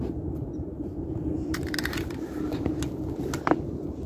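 A braided rope being pulled in by hand and laid on the tube of an inflatable PVC boat: a cluster of rustling, scraping clicks about two seconds in and a couple of sharper knocks near the end, over a steady low hum.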